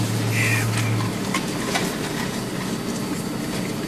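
Car idling, a steady rumble inside the cabin, with a low steady hum in the first second or so and a few light clicks.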